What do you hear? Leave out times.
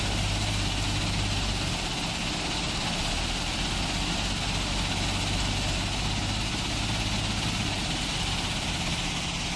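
JCB 3DX backhoe loader's diesel engine running under working load as the front loader scoops and lifts sand, with the engine note shifting a few times as it changes speed.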